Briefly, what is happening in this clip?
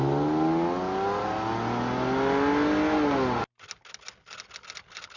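BMW M4's twin-turbo inline-six accelerating hard from a standing start.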